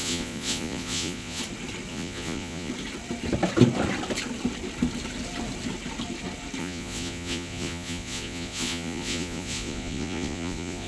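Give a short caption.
Water splashing onto a concrete floor as it is poured from a plastic dipper, with a few louder splashes and runs of quick sharp ticks.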